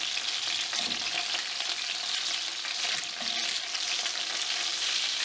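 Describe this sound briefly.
Chicken pieces frying in hot oil in a frying pan: a steady sizzle and crackle, with the pieces being stirred and turned with tongs.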